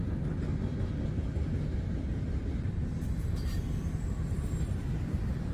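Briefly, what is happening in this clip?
Freight train passing close by.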